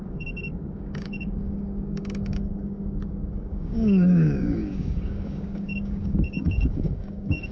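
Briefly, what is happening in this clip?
Steady low hum of a boat's motor.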